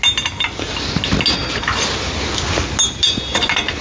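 Metal quick-hitch adapter clinking and knocking against a compact tractor's lower lift arm as it is slid on and worked into place, with scattered clinks and a quick cluster of them about three seconds in.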